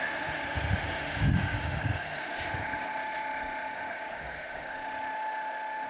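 Mighty Mule 660 gate opener's 12-volt motor and actuator arm running with a steady whine as it swings a metal tube farm gate open. A brief low rumble stands out about one and a half seconds in.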